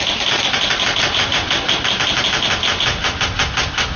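Airsoft electric guns firing on full auto, a rapid, even clatter of shots, with a high steady whine under the shots for about the first three seconds.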